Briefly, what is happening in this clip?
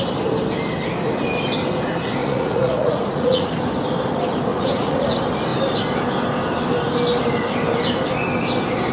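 Small birds chirping and calling over and over, with a steady faint background hum.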